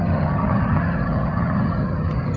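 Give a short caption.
Powered paraglider's engine and propeller droning steadily overhead.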